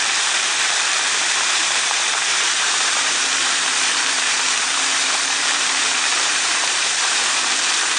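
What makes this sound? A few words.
fountain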